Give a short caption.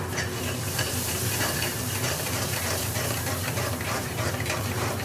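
A long metal spoon stirring and scraping tomato purée into a sizzling onion-and-spice masala in hot oil, in an aluminium pan.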